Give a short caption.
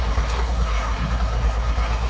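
Engine and running gear of a five-ton tracked all-terrain vehicle, heard from inside its metal hard-top cab while driving.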